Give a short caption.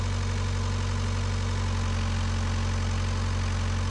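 Hitachi EX75UR-3 mini excavator's diesel engine idling steadily.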